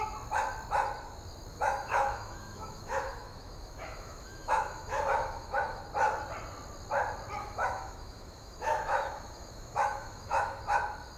Taitung Forest Park, Taiwan - The park at night
The park at night, Birds singing, Dogs barking, The distant sound of traffic and Sound of the waves, Zoom H6 M/S